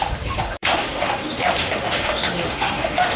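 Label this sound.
horse hooves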